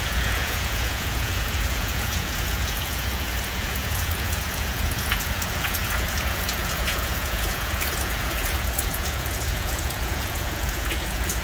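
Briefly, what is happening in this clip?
Steady rain, with many individual drops tapping close by.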